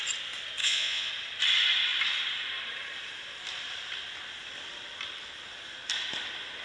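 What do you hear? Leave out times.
Hockey practice on ice: a series of sharp knocks and scrapes from skates, sticks and goalie pads on the ice, about six in all.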